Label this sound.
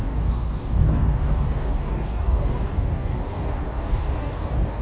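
chime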